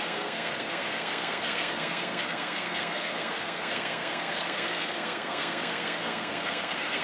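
A steady rushing noise with a faint hum under it, even in level throughout.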